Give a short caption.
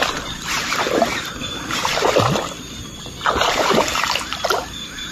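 Baitcasting reel winding in line while a topwater lure is jerked across the water, heard as a string of short irregular bursts, several of them dropping quickly in pitch.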